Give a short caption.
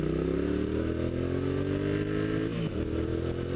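2002 Suzuki SV650S's 90-degree V-twin with a modified exhaust accelerating hard.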